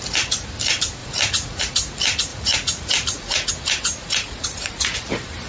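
Grooming scissors snipping through a Schnauzer's matted beard hair: a steady run of quiet, crisp snips, two or three a second.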